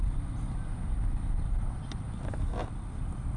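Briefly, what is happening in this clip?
Wind buffeting the microphone, a loud, uneven rumble, with a few light clicks from handling the battery charger's plastic plug at the scooter's panel.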